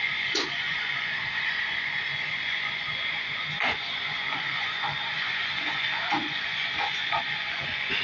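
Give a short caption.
A metal spoon clicking and scraping against a steel saucepan while stirring tamarind chutney: a few sharp knocks.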